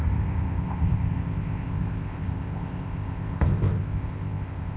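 Road noise inside a moving car's cabin: a steady low rumble of engine and tyres, briefly louder about four seconds in.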